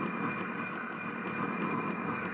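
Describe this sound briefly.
Loud, continuous harsh noise from effects pedals played through a guitar amplifier.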